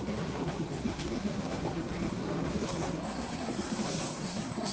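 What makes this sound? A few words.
passenger train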